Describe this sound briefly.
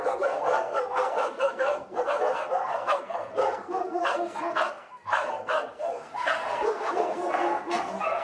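Many dogs barking and yipping at once, overlapping without a break.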